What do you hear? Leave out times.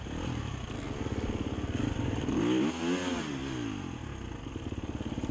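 Dirt bike engine revving up and down over and over.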